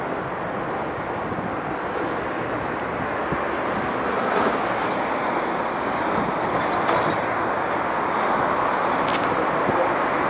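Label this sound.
traffic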